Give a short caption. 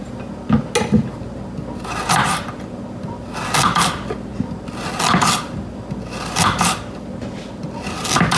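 Chef's knife slicing a raw carrot into thin rounds on a wooden cutting board.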